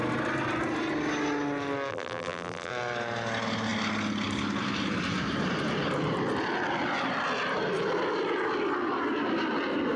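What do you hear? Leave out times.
Screamin' Sasquatch jet Waco biplane in aerobatic flight: its radial piston engine and propeller drone together with the rush of its added jet engine.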